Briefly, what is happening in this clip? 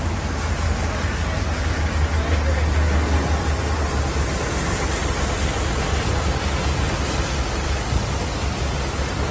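Tractor engine running steadily to drive a corn thresher, a constant low drone under an even mechanical noise.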